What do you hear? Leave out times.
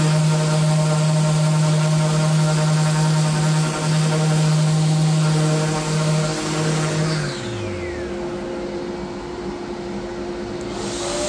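Random orbital sander running on painted MDF, over the steady drone of a dust-extraction vacuum.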